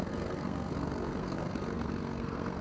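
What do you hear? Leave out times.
Motorcycle engine running as it rides through slow traffic, its pitch rising and falling with the throttle, over steady wind and road noise.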